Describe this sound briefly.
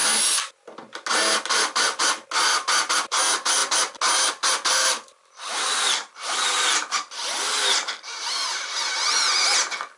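Power drill boring holes in MDF.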